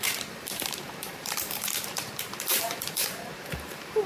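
Crinkling and crackling of a small mystery blind bag's packaging as hands pull and tear it open, with a couple of sharper crackles about two-thirds of the way through.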